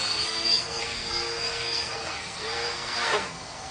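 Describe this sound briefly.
Electric motor and propeller whine of a small foam electric 3D RC airplane in flight. For the first part it holds fairly steady with slow changes in pitch.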